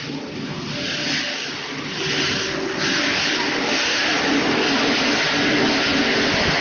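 Running noise of a PVC pelletizing line's pellet air-conveying system: a steady rushing hiss from the blower and pipes over a low machine hum, getting louder about two and a half seconds in.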